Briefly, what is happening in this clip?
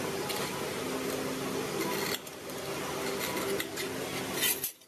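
Metal scribe scratching lines into steel plate along a steel rule, in several long strokes with short breaks between them.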